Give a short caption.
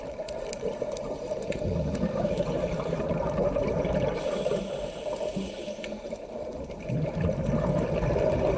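Scuba regulator breathing underwater.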